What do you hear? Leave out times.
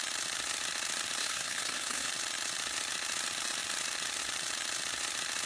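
Canon EOS-1D X Mark II DSLR firing a continuous high-speed burst: the reflex mirror and shutter clatter in a rapid, even, machine-gun-like rattle that never lets up.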